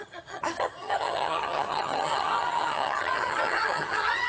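An audience laughing together, starting lightly and swelling to full, sustained laughter about half a second in.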